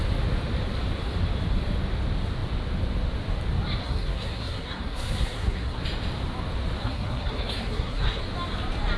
Walking on the road, soundwalk
Da’an District, Taipei City, Taiwan, June 2015